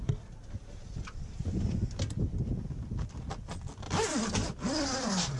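Zipper on a canvas slide-out shower enclosure being pulled shut: one buzzing zip about four seconds in that lasts nearly two seconds, its pitch wavering as the pull speeds up and slows. Lighter rustles and clicks of the fabric come before it, over a low rumble.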